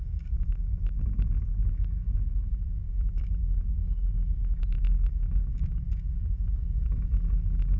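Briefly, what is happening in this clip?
Steady low rumble of a moving cable car cabin riding along its cables, with a few faint clicks.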